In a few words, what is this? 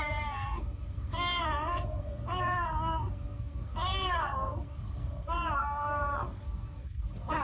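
cat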